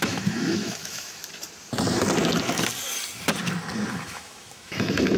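Skateboard wheels rolling over wood in several short runs, with two sharp clacks of the board striking wood, one just after the start and one a little past halfway.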